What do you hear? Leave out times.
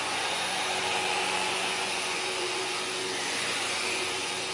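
Kenmore upright vacuum cleaner running steadily on carpet, its motor humming under a rush of suction. Sharp crunching crackles come every so often as it sucks up grit and debris already in the carpet.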